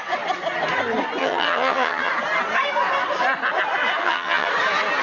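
Crowd laughing and chattering, many voices overlapping.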